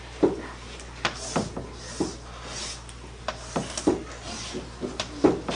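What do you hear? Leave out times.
Chalk drawing on a chalkboard: separate sharp strokes and taps as the lines of a pyramid go on.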